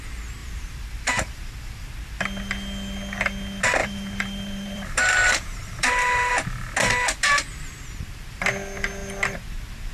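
Canon i70 portable inkjet printer's mechanism running in short bursts: a click, then several separate motor whirs with clicks between them. This is a printer that will not print with an aftermarket ink cartridge.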